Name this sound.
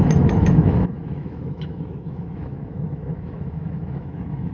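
forge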